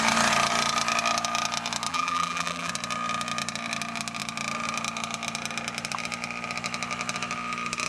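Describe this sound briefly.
Gas Gas TXT Boy youth trials motorcycle's two-stroke engine being ridden.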